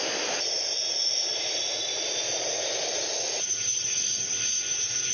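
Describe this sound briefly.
Su-25 attack jets' twin turbojet engines running while the aircraft taxi: a steady high whine over a rushing roar.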